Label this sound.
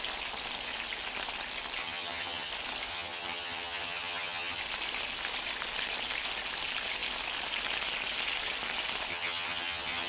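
boiling liquid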